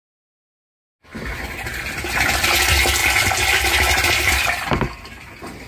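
Water rushing into a black plastic rooftop water storage tank. It starts suddenly about half a second in and runs loud before easing off, with a single knock about four and a half seconds in.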